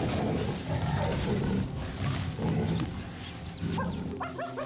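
Leopard growling and snarling in rough, low bursts about once a second. Near the end, a bird starts cooing.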